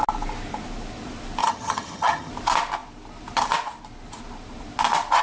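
Kitchen knife slicing peeled garlic cloves on a plastic cutting board: about seven sharp taps of the blade on the board, spaced irregularly.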